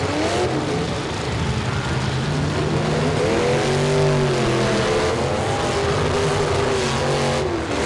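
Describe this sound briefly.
Several eight-cylinder demolition derby cars running and revving together, engine pitch repeatedly rising and falling as they accelerate and back off.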